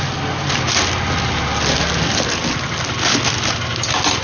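Thin clear plastic bag crinkling and rustling as it is handled, with a few sharp crackles.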